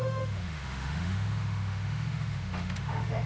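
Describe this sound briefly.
Jeep engine running under changing throttle on a rock trail, its pitch rising and falling several times, with brief laughter and voices over it.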